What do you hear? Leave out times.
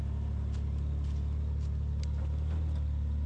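Jeep Wrangler TJ/LJ engine running steadily at low trail speed, a low steady hum.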